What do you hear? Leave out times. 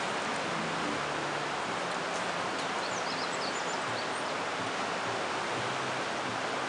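Steady rushing of a flowing stream, with a few faint high chirps and a handful of sharp clicks.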